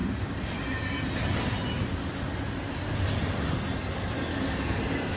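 Double-stack container cars of a BNSF intermodal freight train rolling past, a steady, heavy rumble of steel wheels on rail.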